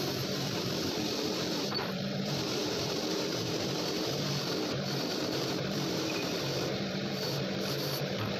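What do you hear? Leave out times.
Scattered sharp clinks and knocks of small metal pistol parts being handled and set down on a wooden bench.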